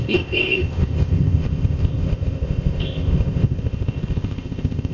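Royal Enfield single-cylinder motorcycle engine running at a steady cruise, with a fast, even beat of exhaust pulses. Two short, high beeps come about half a second in.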